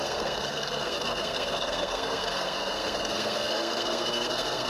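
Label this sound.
go-kart engine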